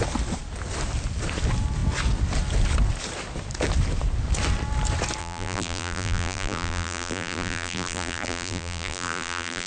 Laurie's peat bank, between Blackton and Hestinsetter, Shetland Islands, UK - Carrying a sack of dried peats to the car
After recording Ingrid cutting the peat from Laurie's peat bank, I recorded the sound of her carrying it to the car, picking up the wind roaming wildly over the treeless landscape, and the boggy wet ground underneath us as we walked. I carried a few peat sacks myself, they are very heavy, and I can only imagine how painful it must have been to take the peats in a keshie, which is a big woven basket with a string that goes round the front of your shoulders. I can't imagine wanting to knit socks at the same time, but economic necessity meant that this is exactly what many Shetland women of the time were forced to do, in order to make a small income from the sale of stockings whilst also doing the work needed to keep the home going (often while the man of the house was fishing at sea). Recorded with Naiant X-X microphones and FOSTEX FR-2LE.